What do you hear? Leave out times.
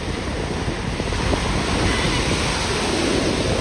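Small ocean waves breaking and washing up the shore.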